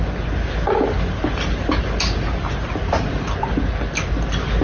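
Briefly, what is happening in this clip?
Close-up eating sounds of a person chewing with her mouth: wet lip smacks and sharp clicks coming irregularly, many times over.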